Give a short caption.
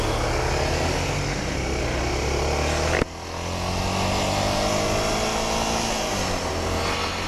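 Motorcycle engine accelerating hard.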